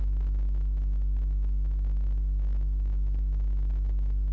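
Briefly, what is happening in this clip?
Steady low electrical hum, with a ladder of fainter overtones above it, running unchanged throughout. It is mains hum on the old off-air tape recording of the clock caption.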